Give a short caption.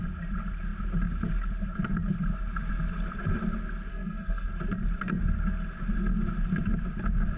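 Trimaran under sail: a steady rush of water along the hulls and wind on the boat-mounted camera, swelling and easing with the boat's motion, with a few sharp knocks from gear on deck.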